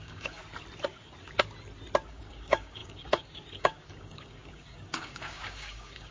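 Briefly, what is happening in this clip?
A run of sharp knocks, like chopping or striking.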